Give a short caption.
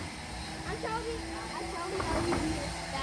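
Spectators chattering around a beetleweight robot-combat arena, with a few sharp knocks of robots hitting the arena.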